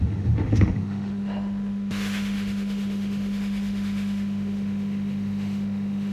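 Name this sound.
pouring sugar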